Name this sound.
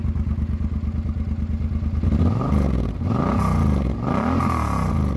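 motorcycle engine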